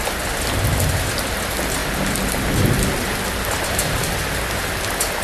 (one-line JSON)
{"title": "hard rain, st. gallen", "description": "heavy rain on leaves, terrace, metal table. recorded aug 15th, 2008.", "latitude": "47.43", "longitude": "9.40", "altitude": "691", "timezone": "GMT+1"}